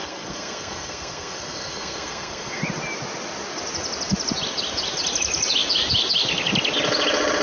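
Male White-backed Woodpecker (subspecies lilfordi) drumming on a dead tree trunk: a fast roll of beak strikes lasting about a second and a half, starting near the end. Before it, a small songbird sings a high, descending trill, and a few single low knocks sound.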